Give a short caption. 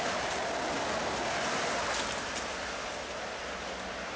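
Long Island Rail Road electric commuter train passing at speed close by: a steady rush of wheel-on-rail noise with light ticks.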